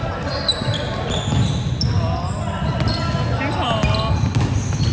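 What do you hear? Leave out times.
A basketball bouncing on a hardwood court as players dribble and move the ball, with players' voices calling out. Everything echoes in a large sports hall.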